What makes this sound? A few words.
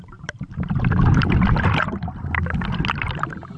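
scuba regulator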